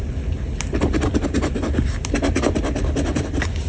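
A coin scraping the coating off a scratch-off lottery ticket in a quick run of short strokes, starting about a second in and stopping just before the end.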